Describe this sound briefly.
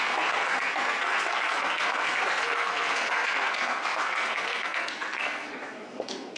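Audience applauding, many hands clapping steadily.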